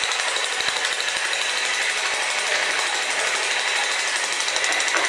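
Little Tikes STEM Jr. Builder Bot toy robot's battery-powered motor running, a steady, fast, high-pitched mechanical rattle as it drives along.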